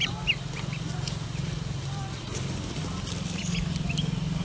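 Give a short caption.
Pekin ducklings peeping faintly.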